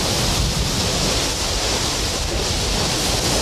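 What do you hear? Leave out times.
Atlantic surf washing against rocks: a steady rushing noise with no breaks.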